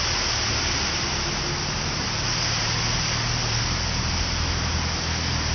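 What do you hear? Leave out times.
Steady rushing noise of a bicycle being ridden through rain on a wet road: tyre hiss and wind on the microphone, with road traffic alongside.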